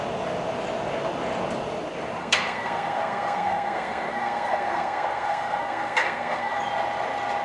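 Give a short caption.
Steady foundry machinery noise, with an electric overhead hoist lowering a rack of ceramic shell molds.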